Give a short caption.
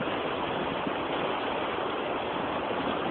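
River water rushing steadily over shallow riffles and around boulders.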